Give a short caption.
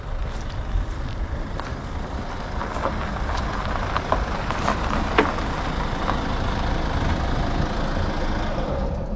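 A vehicle passing by.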